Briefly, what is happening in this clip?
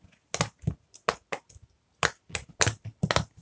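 Silicone pop-it fidget toys having their bubbles pressed through, popping in quick, irregular runs of soft clicks.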